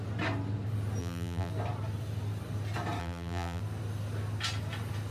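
Steel tractor rear wheel rim knocking and clanking against its welded centre disc and stand as it is tilted and set in place, a few sharp metallic knocks with brief ringing. A steady low hum of workshop machinery runs underneath.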